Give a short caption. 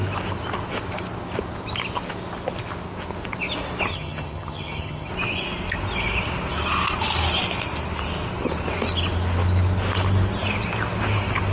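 A person chewing raw apple slices close to the microphone: a low chewing rumble that comes and goes.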